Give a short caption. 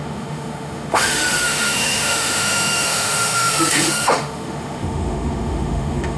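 Pneumatic drill rated at 4,000 RPM match-drilling rivet holes through an aluminium J channel clecoed to a wing spar flange.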